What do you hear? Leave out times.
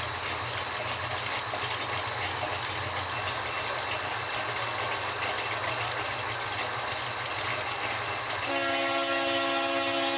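A train horn sounds a chord of several tones in the long-long-short-long pattern, the standard signal for a grade crossing, as the train approaches. A steady low rumble from the approaching train runs underneath.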